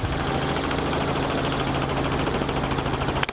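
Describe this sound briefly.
Helicopter engine and rotor running loud and steady, with wind rushing past the open door, while semi-automatic rifles are fired repeatedly from the door at running feral pigs.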